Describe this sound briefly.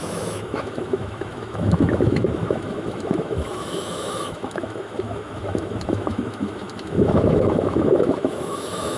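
Scuba diver breathing through a regulator underwater, recorded from below the surface.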